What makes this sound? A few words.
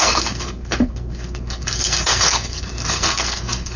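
card wrapper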